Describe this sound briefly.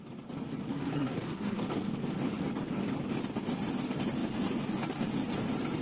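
Railway motor trolley running along the track: a steady engine drone mixed with the noise of its wheels on the rails.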